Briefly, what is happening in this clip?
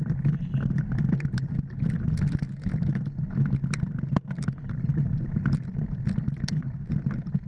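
Mountain bike riding over a rough dirt trail: a steady low rumble of wind and ground vibration on the camera's microphone, with frequent sharp clicks and rattles as the bike jolts over the ground.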